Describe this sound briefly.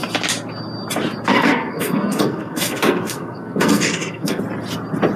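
A dozen or so irregular knocks and clunks, like doors, fittings or footsteps, over a steady low hum and a faint high whine.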